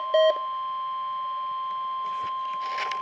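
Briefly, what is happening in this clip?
Midland WR-100 NOAA weather radio receiving a required weekly test: two short screeching bursts of SAME header data.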